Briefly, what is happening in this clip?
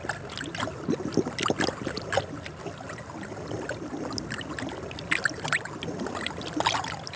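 Water splashing and lapping around a young Japanese macaque swimming in a hot-spring pool, over a steady trickle of running water.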